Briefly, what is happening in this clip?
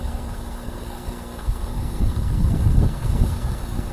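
Wind buffeting an outdoor microphone in irregular low rumbling gusts, with a faint steady hum underneath.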